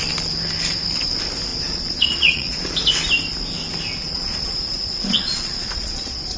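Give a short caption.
A steady, high-pitched drone of insects, with short bird chirps in quick runs of three or four that recur several times.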